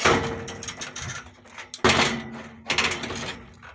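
Scraping and clanking of a rusty metal gate being handled, with two sudden loud strokes about two seconds apart.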